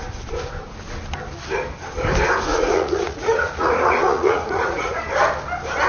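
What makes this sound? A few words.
dog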